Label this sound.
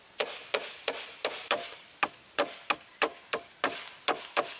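chopping bamboo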